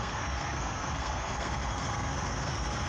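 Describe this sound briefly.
DAF CF 85.360 truck's straight-six diesel engine idling steadily.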